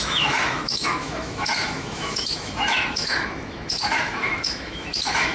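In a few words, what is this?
puppy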